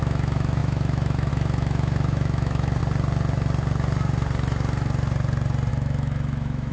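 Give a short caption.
International Harvester garden tractor's engine running steadily as the tractor is driven across a lawn.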